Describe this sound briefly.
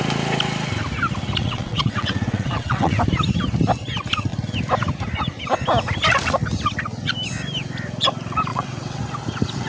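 A flock of chickens clucking and calling in short, uneven bursts as they crowd around and feed, with sharp ticks among the calls.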